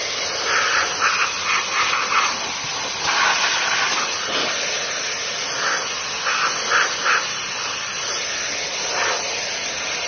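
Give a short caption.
High-pressure water jet from a pressure washer hitting a concrete wall base: a steady, loud hiss whose tone shifts as the jet moves over the surface.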